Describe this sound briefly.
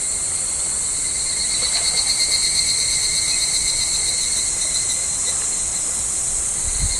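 Cicadas shrilling in a continuous summer chorus that swells and eases a few times, over the babble and splashing of a shallow stream.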